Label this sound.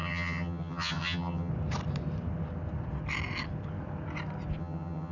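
cat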